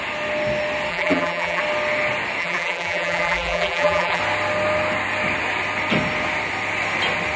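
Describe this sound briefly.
Canister vacuum cleaner running steadily on carpet, its motor giving a steady whine over a rushing hiss.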